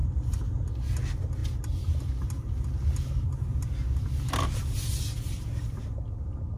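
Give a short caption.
Steady low rumble of road and running noise inside the cabin of a 2021 Mercedes-Benz S-Class on the move.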